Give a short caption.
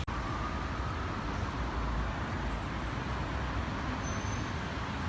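City street traffic.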